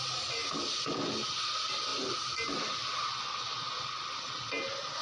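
Onions and ginger-garlic paste sizzling in ghee in an aluminium pot, with a slotted spatula stirring and scraping against the pot several times.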